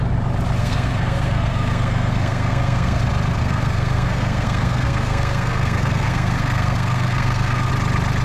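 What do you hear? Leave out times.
Compact four-wheel-drive farm tractor's engine running steadily at an even, low speed, a constant hum.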